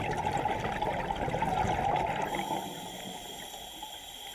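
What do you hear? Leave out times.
Scuba diver breathing through a regulator, heard underwater: a short high hiss on each inhale.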